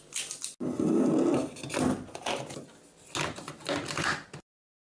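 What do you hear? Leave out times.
Small metal gears and plastic gearbox housing parts of a cordless drill clinking and clattering against each other and the table as the planetary gearbox is reassembled. There are many sharp metallic clicks and taps, some with a brief ring, in irregular bursts broken by short silent gaps.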